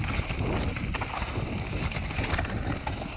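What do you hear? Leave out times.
Wind rushing over the microphone during a mountain-bike run down a trail, mixed with the rumble of tyres on dirt and frequent small bumps and rattles.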